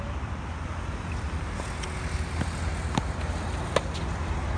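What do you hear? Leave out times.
Tennis ball being hit back and forth in a baseline rally on a hard court.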